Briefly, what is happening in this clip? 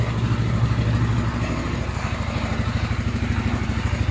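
Mini four-wheel-drive tractor's engine running steadily as the tractor is driven slowly.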